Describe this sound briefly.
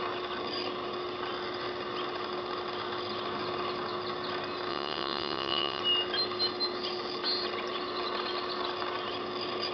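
A steady mechanical hum holding one constant low tone.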